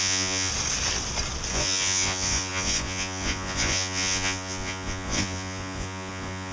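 Loose soil and leaf litter being scraped back into a small dig hole and pressed down with a gloved hand: rustling and scattered crunches, with one sharper click about five seconds in.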